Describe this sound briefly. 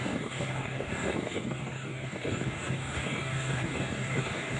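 Twin 300-horsepower outboard motors running flat out on a speeding boat: a loud, steady engine drone under a constant rush of wind and water from the hull.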